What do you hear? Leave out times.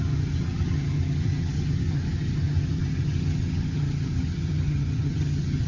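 Mud motor running steadily at speed, pushing the boat along with a deep, even engine drone.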